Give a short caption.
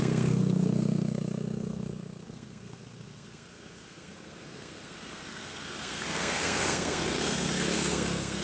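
Combine harvester's diesel engine running and being revved up and down in repeated swells.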